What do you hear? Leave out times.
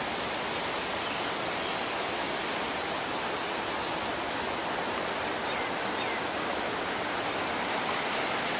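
Fast-flowing floodwater rushing and churning through a residential street: a steady, unbroken rushing noise.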